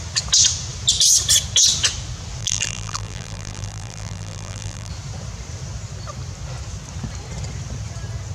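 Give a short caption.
Young long-tailed macaque squealing.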